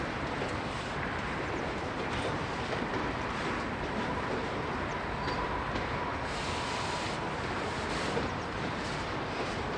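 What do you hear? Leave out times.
Freight train autorack and tank cars rolling past: a steady noise of steel wheels on rail.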